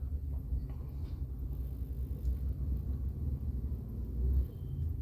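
Low, steady rumble of a car's engine and tyres on the road, heard from inside the moving car's cabin.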